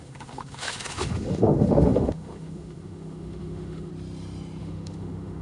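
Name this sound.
fish splash, boat motor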